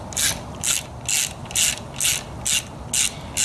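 Socket ratchet wrench being worked back and forth to back out a shifter bolt on a T56 transmission, its pawl clicking in a short burst on each return stroke, about two to three strokes a second.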